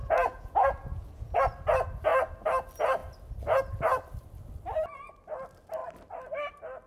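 A pack of beagles baying and yelping on a rabbit's scent trail, a quick run of barks about two to three a second, growing fainter about halfway through. The baying is the hounds' signal that they have opened on a rabbit and are running its track.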